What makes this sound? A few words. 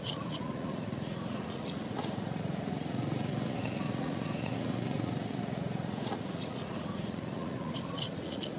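ambient noise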